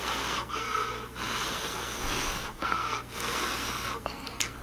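Airy mouth and breath sounds of a man eating ramen noodles close to the microphone: about five long hissing breaths at the noodles, with short breaks between.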